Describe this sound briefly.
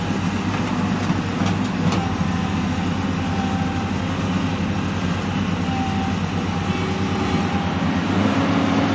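Tracked excavator's diesel engine running with a steady drone and faint whining tones.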